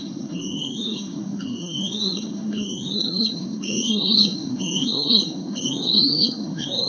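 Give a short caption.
Young bald eagles' repeated food-begging calls.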